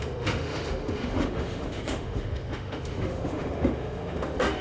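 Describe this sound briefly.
Sheep bleating a few times in a shearing shed over the steady hum of the shearing machinery.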